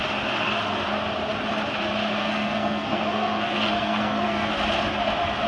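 Jet ski engine running steadily at high throttle, pumping water up the hose to a flyboard, with the hiss of the water jets spraying.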